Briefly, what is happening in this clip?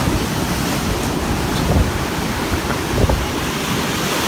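Small lake waves breaking and washing up onto a sandy shore in a steady surf wash. Wind gusts rumble on the microphone.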